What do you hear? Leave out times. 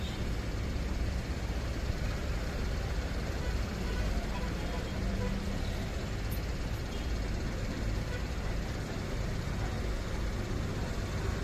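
Diesel engines of large intercity coaches running at low revs as a coach manoeuvres slowly, a steady deep rumble with background chatter of people.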